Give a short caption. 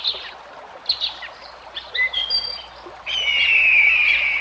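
Several songbirds chirping and singing in a forest chorus.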